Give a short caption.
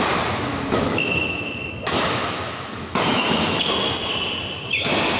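Badminton doubles rally in an echoing hall.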